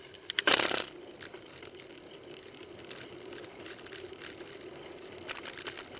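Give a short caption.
Bicycle riding through city traffic, heard on a bike-mounted camera.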